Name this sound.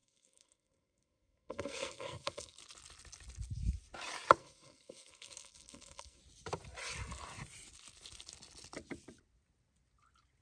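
cleaver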